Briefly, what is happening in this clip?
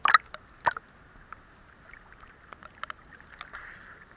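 Creek water sloshing and gurgling against a camera held right at the water's surface, with scattered clicks and knocks.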